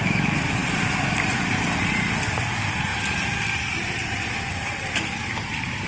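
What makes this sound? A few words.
level crossing buzzer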